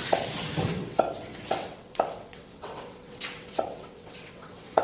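A broad-bladed knife chopping shallots on a round wooden chopping board: sharp knocks of the blade on the wood, about two a second, unevenly spaced.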